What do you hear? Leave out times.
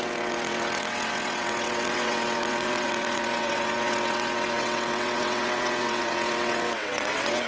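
Handheld 52 cc two-stroke petrol earth auger running at high speed while boring holes in soil.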